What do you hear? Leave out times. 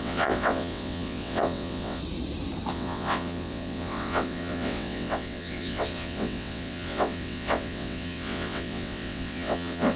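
Scattered sharp clicks and taps of utensils against camp cookware while an omelet cooks.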